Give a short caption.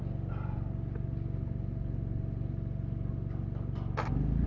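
Stick-welding arc crackling on steel pipe.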